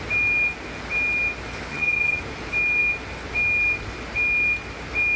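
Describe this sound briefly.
Dump truck's reverse alarm beeping while the truck backs up.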